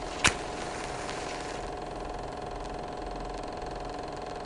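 Steady mechanical whirring hum with a held tone, broken by one sharp click about half a second in.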